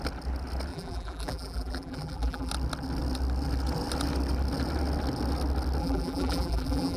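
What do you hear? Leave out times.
Wind rumbling on a handlebar-mounted bicycle camera's microphone while riding, mixed with tyre and road noise and passing car traffic.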